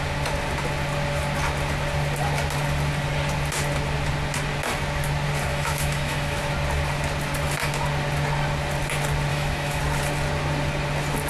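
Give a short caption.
Scattered taps and clicks of hands handling a tape-wrapped cardboard parcel.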